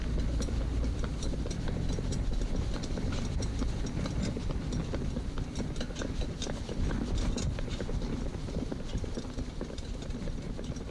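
Shetland pony's hooves clip-clopping on a tarmac road as it pulls a cart, over a steady low rumble from the cart's wheels.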